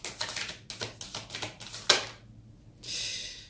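Tarot cards being handled: a quick run of light card clicks and taps, one sharper snap a little over one and a half seconds in, then a short sliding swish of cards.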